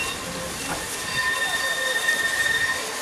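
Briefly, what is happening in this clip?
Class 101 diesel multiple unit rolling slowly round a curve over pointwork.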